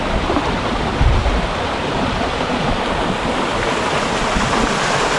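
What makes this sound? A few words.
waterfall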